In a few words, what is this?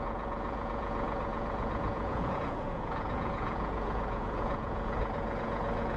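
tractor engine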